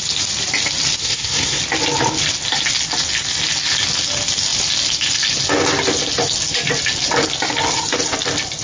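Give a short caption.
Eggplant omelettes sizzling and crackling in hot oil in a wok. A metal spatula scrapes and knocks against the pan a few times as the pieces are lifted out.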